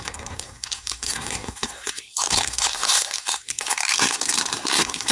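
Foil wrapper of an Upper Deck hockey card pack crinkling and being torn open: sparse crackles at first, growing into a dense run of crackling about halfway through.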